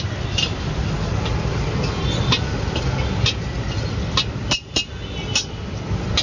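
Metal ladle and spatula clanking and scraping against a wok as fried rice is stir-fried and tossed, with sharp clinks about once or twice a second over a steady low rumble.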